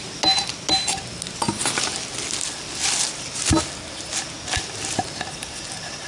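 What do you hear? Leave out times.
Machete chopping and knocking into green wood logs: a string of irregular sharp chops.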